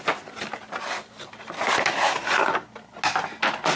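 Hard plastic mask and cardboard box being handled: a scraping slide of plastic against cardboard about two seconds in, then three sharp knocks as they are set down on a wooden table.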